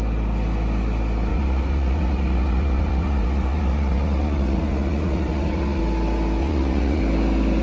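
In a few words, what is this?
excavator engine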